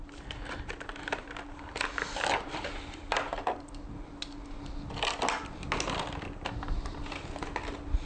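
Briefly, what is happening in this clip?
A small cardboard box and a clear plastic display case being handled and opened, with irregular plastic crinkles, scrapes and clicks as a 1:64 diecast model is taken out. A steady low hum runs underneath.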